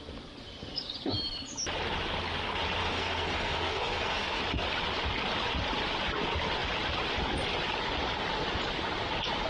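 Small woodland stream running, a steady noise that comes in abruptly about one and a half seconds in. Before that, and scattered throughout, footsteps and light knocks, at first on a metal grating footbridge.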